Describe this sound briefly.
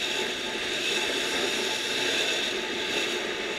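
Dirt bike engine running hard under throttle over a sandy track, mixed with heavy wind rush on the bike-mounted microphone.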